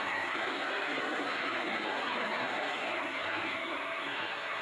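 Model train running on the layout track: the motors of the model Amtrak E8 and Southern Pacific E7 locomotives and the passenger cars' wheels make a steady rumble, with a low hum that fades about four seconds in.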